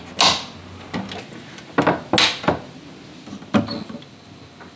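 Sharp mechanical clicks and knocks from a Crosley record player being switched on and its controls operated, about five in all. The loudest come about half a second in and about two and a half seconds in.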